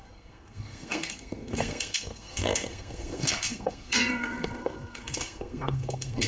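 Metal cooking utensils and pans clattering in a run of clinks and knocks, with one ringing metallic clang about three and a half seconds in.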